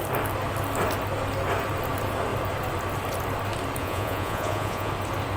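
Fingers mixing and mashing rice with runny dal and mashed potato on a steel plate: soft wet squelching with scattered small clicks.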